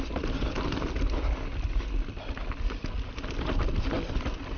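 Commencal Meta V4 mountain bike descending rocky, dusty singletrack: tyres crunching and clattering over rocks and dirt, with a steady rush of wind on the microphone underneath.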